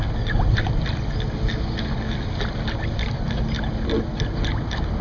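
Low, steady rumble of a small fishing boat on calm lake water, with faint scattered light ticks.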